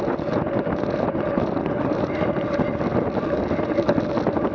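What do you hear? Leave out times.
A vehicle engine running at a steady speed.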